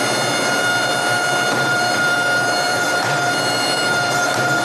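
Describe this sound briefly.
Coal Iron Works 16-ton hydraulic forging press running, its pump giving a steady, unchanging whine with light regular clicks while it squeezes a red-hot steel bar.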